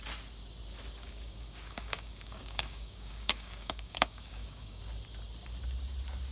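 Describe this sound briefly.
Manual cane cutter swung through tall grass and weeds.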